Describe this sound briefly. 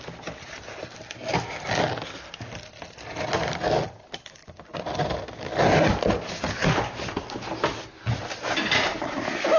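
A knife slitting the packing tape on a cardboard box, with irregular scraping, ripping and rustling of tape and cardboard as the box is worked open and shifted.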